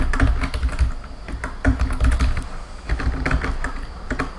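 Typing on a computer keyboard: a fast, uneven run of faint key clicks.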